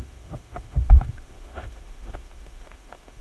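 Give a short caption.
Creek water heard through a camera submerged in the stream.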